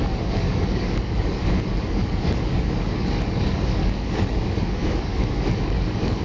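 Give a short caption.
Steady low rumble inside the cabin of an Alitalia Airbus A320 on its arrival descent, heard from a seat beside the wing: jet engine and airflow noise.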